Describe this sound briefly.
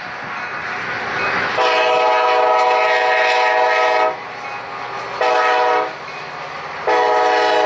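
Air horn on a pair of ex-Burlington Northern EMD SD40-2 diesel locomotives sounding the grade-crossing signal.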